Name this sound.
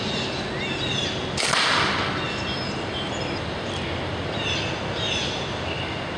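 slingshot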